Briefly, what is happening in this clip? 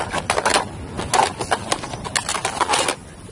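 Plastic toy guns clattering and knocking against each other and a plastic basket as they are rummaged through.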